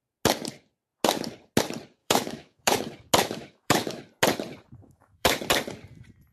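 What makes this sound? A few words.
pistol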